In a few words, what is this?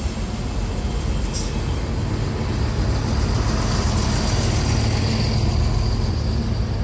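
train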